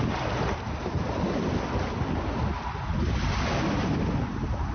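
Small waves washing in on a shallow shore, swelling louder about three and a half seconds in, with wind rumbling on the microphone.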